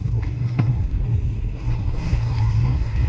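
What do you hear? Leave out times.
Mountain bike riding over a dirt trail, heard from a camera on the bike or rider: a heavy, steady rumble of wind and tyre noise on the microphone. Scattered knocks and rattles come from the bike over roots and bumps, and a higher buzz comes and goes.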